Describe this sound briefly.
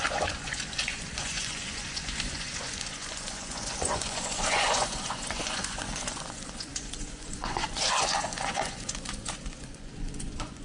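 Eggs sizzling in hot oil in a nonstick frying pan, with a spatula scraping and tapping the pan as the eggs are slid and turned over easy.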